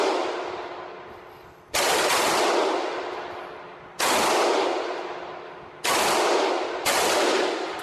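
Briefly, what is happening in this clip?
A few light clicks.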